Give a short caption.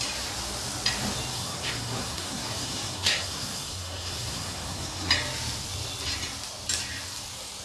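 Green chillies, peanuts and garlic sizzling in oil on an iron tawa, stirred with a metal spoon.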